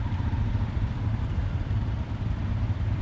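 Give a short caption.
Royal Enfield Himalayan 411cc single-cylinder motorcycle engines running steadily at low speed while riding, a continuous low drone with road noise.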